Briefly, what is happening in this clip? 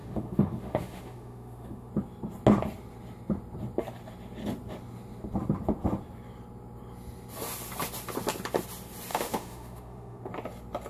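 Hands mixing and kneading dough in a plastic mixing bowl: irregular knocks and bumps of the bowl against the table.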